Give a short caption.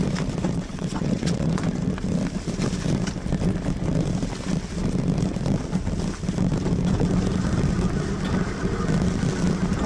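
Riding noise of a Lectric XPeak fat-tire electric bike on a trail: a steady low rumble from the 26x4 tires and bike.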